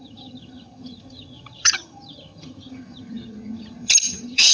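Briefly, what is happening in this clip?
Caged male black francolin calling.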